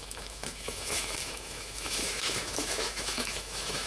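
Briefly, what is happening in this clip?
Thin latex gloves being pulled onto the hands: quiet rubbery crinkling and many small sharp snaps as the latex stretches and lets go.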